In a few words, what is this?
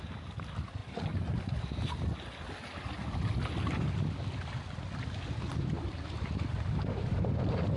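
wind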